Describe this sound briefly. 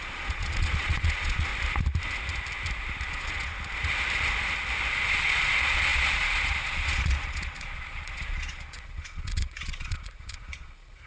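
Downhill mountain bike ridden fast over a rough dirt course, heard from a helmet-mounted camera.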